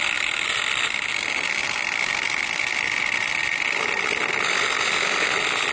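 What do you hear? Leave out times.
Hand-held grinder running at speed and cutting into the steering-wheel hub to make a small slot for the horn wire: a steady high-pitched whine with a grinding hiss.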